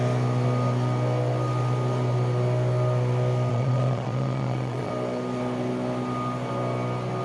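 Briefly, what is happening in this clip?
1979 Kirby Tradition upright vacuum cleaner running on carpet: a steady motor-and-fan drone with several held tones.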